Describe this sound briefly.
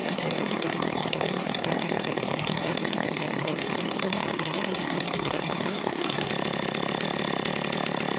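Stihl MS250 two-stroke chainsaw, with a properly tensioned chain, cutting pin oak at high revs, its engine pitch dipping under load and recovering again and again.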